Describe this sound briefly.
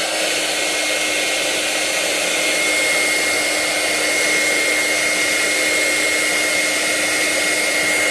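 Handheld hair dryer switched on and running steadily, a rush of air with a low hum and a thin high whine.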